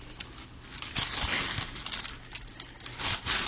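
Clear plastic packaging sleeve crinkling in irregular bursts as the diamond painting canvas inside it is handled, loudest about half a second in and again near the end.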